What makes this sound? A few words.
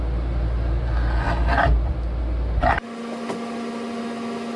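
paper cutter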